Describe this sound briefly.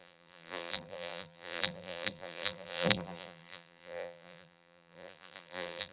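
A Maxamet-steel Spyderco Para Military 2 knife blade in a rope-cutting test rig, slicing through natural-fibre rope again and again. Each cut is a run of crackling ticks as the fibres part, ending in a sharp snap.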